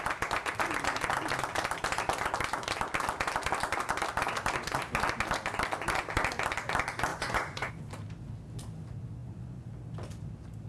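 Small group applauding with hand claps, stopping suddenly about eight seconds in. A few faint single clicks follow.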